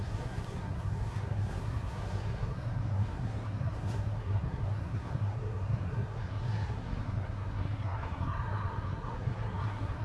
kuramaguchi subway station, kyoto - artificial voices, one ore two passengers
Kyōto-shi, Kyōto-fu, Japan, 31 October, 14:37